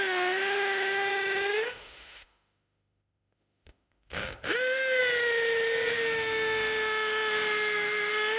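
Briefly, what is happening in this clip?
Cordless drill with a masonry bit drilling into a concrete floor to take plastic anchors. It runs at a steady pitch in three long runs with short pauses between them, one for each hole, the pitch sagging briefly under load in the first.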